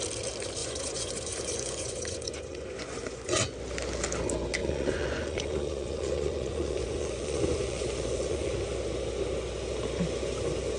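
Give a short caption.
Cooking on a portable butane camp stove.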